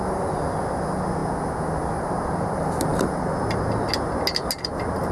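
A few light metallic clicks and taps over a steady background hum: a single sharp one just before three seconds in, then a quick cluster of several about a second later.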